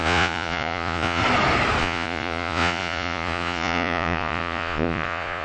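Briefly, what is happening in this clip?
A class 246 diesel-electric locomotive hauling double-deck coaches passes close by with a loud, even rushing of engine and wheels on rail.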